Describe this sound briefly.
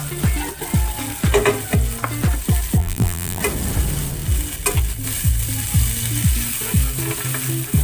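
Dairy Creme margarine sizzling as it melts in a hot nonstick frying pan while a utensil stirs and spreads it around, with a few sharp taps and scrapes against the pan.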